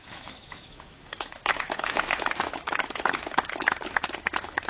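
A small audience clapping, starting about a second in: many quick, irregular hand claps.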